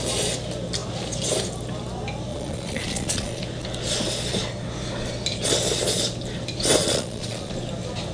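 People slurping and chewing noodles, with several short noisy slurps and light clinks of chopsticks on plates, over a steady low hum.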